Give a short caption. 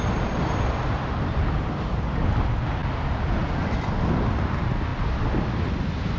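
Steady road traffic noise on a busy city street.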